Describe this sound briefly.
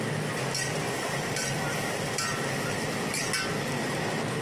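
Metal spatula clanging and scraping against a large steel wok as egg fried rice is stirred and tossed.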